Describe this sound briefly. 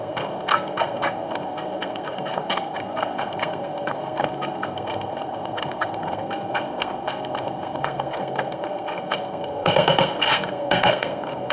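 Quick scraping and clicking as blended pineapple and red guava pulp is worked through a sieve into a plastic jug.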